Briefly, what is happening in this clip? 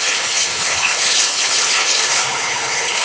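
Electric bench grinder running with a steady motor whine while a large steel butcher's knife is sharpened on its stone wheel.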